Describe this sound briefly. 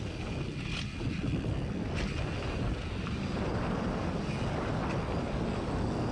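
Mountain bike descending fast on a dirt forest trail: steady wind buffeting the microphone over the rumble of tyres on dirt, with a few sharp knocks as the bike hits bumps.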